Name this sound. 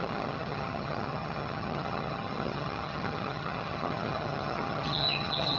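bird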